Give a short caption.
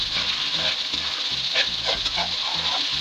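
Chicken in masala sizzling in a metal pan while a spatula stirs and scrapes it, with occasional sharp clinks of the spatula against the pan. This is the bhuna stage: the masala frying down, with spoonfuls of water added so it does not stick to the bottom.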